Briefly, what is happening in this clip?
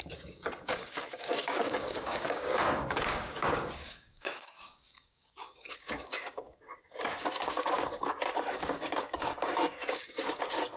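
Hard plastic parts of an LED headlight housing being worked loose and handled, with irregular clicks, rattles and scraping.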